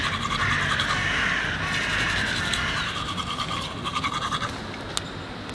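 Manual toothbrush scrubbing teeth, a rapid scratchy brushing that stops about four seconds in.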